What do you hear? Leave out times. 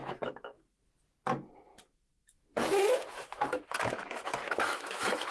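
Hands unpacking a cardboard box: rustling, scraping and light knocks of cardboard and plastic as a plug-in power supply and a coiled cable are lifted out and set down.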